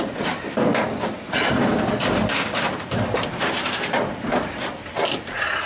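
A string of irregular sharp knocks and clinks, roughly one a second, from hand work on a steel girder and hoist gear.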